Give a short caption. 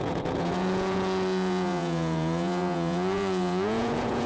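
Mazda RX-7 Turbo II drag car: its engine is held at high revs, wavering, while staging.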